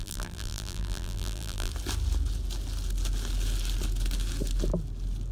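Plastic parcel packaging and bubble wrap crinkling and tearing as a parcel is opened by hand, with many small crackles. A brief rising squeak sounds about four and a half seconds in.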